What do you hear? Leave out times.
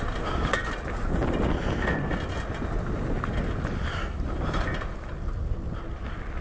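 Steady wind rush on the microphone while riding an electric bike, with the bike's rolling noise underneath.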